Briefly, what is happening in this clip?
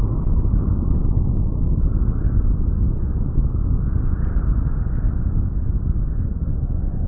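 Loud, deep, sustained rumble of a huge explosion rolling on, with faint crackling through it.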